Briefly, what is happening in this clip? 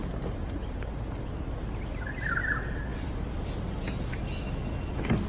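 Shimano Sienna spinning reel being cranked as a hooked flathead is played, with several sharp knocks from handling the rod and kayak.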